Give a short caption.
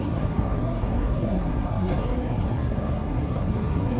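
Car ferry's engines droning steadily, with wind rumbling on the microphone on the open deck.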